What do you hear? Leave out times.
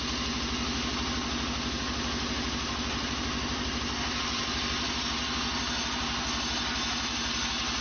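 Sawmill band saw running steadily on its drive engine, with a low, even pulse and hum under the hiss of the blade ripping albasia (sengon) wood. The high hiss of the cut grows and fades a few times as the wood is fed through.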